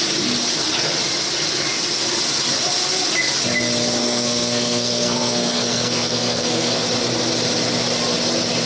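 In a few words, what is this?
faucet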